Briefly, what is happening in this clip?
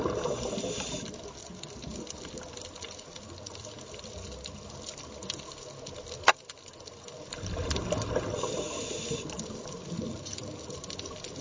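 Scuba regulator breathing heard underwater.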